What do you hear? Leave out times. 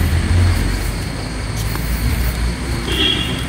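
Outdoor ambience dominated by a low, fluctuating rumble.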